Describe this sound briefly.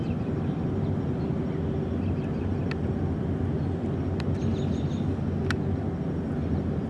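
A steady low hum with faint bird calls now and then.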